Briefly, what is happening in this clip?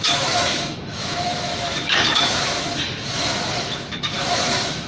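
Glute kickback machine worked through repetitions.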